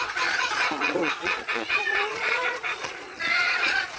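Chickens clucking and calling as they feed on halved coconuts, with one longer call near the middle and a higher call later. Short taps of beaks pecking at the coconut flesh and the ground come through under the calls in the first half.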